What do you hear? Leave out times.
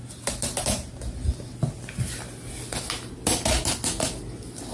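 Gloved hands picking up and handling a cardboard toy box.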